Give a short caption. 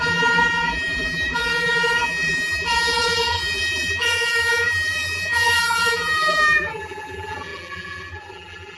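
Two-tone German fire-engine siren (Martinshorn) on a TLF 16/25 fire engine running on an emergency call. The siren alternates steadily between two pitches, growing louder as the engine approaches.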